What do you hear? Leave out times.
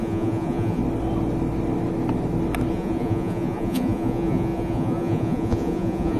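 A few light clicks and taps as a plastic test tube is picked up and handled.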